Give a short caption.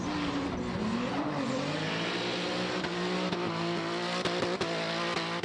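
The 3.8-litre twin-turbo V6 of a Hyundai Genesis Coupe drift car, revving up and down constantly on the throttle while its tyres squeal in a drift.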